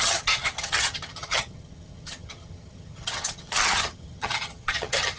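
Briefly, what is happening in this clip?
Objects being handled and moved about at a desk: irregular clicks, knocks and rustling in several short bursts with pauses between.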